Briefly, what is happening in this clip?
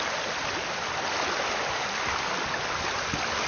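Canal water churning out below the gates of a concrete check structure.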